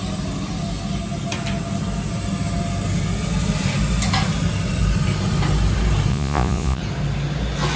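Steady low rumble of a busy street-food kitchen with a few sharp clinks of metal utensils against steel pans. Near the end, broth starts pouring from a plastic bucket into a large clay pot.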